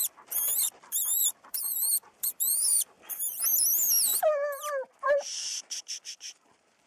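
Coyote yipping and howling: a rapid string of high, wavering yelps, then a lower howl that falls in pitch about four seconds in, and a few short raspy barks just after. It is the coyote raising a racket at the hounds.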